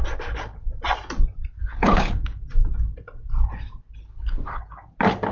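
Hands opening and handling a cardboard trading-card hobby box, its sleeve sliding and its lid and foam insert rubbing, in a run of short scrapes and clicks. A louder scrape comes about one and a half seconds in and another near the end.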